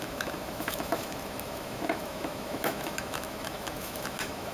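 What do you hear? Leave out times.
Guinea pigs munching and rooting through hay and wood shavings, making scattered sharp crunches and clicks.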